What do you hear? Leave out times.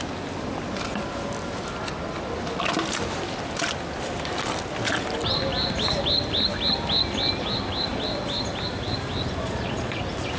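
Scattered rustles and crackles of leaves and grass being brushed.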